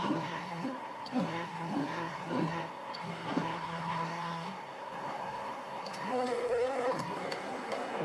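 StoneFlower 3.0 clay 3D printer's stepper motors running in short jog moves. Three steady low hums of about a second and a half each come as the Z axis steps up, then a single higher whine of about a second as the head travels along Y. Faint ticks fall between the moves.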